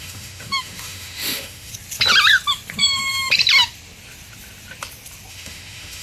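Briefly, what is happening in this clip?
A rubber squeaky toy squeaking in short, high squeaks as pitbull puppies chew and tug at it. The squeaks come scattered and irregular.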